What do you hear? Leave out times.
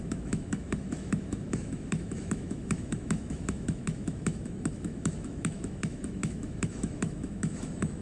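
Punches landing on punch mitts.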